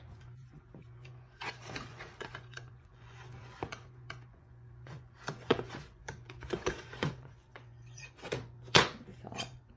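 A table knife scraping and clicking against a metal baking pan as baked kibbeh is loosened from it and moved into a glass baking dish. There are several sharp knocks, the loudest about eight and a half seconds in, over a low steady hum.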